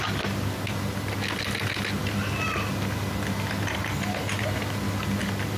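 Keys of a new computer keyboard being pressed, giving scattered clusters of clicks that are not very loud.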